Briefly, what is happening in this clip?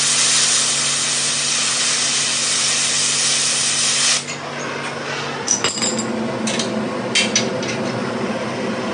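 Oxy-acetylene torch flame hissing steadily as it heats a metal rod for bending.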